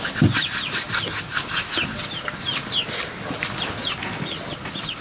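Chickens calling: a steady run of short, high, falling peeps, about two a second, with one sharp knock about half a second in.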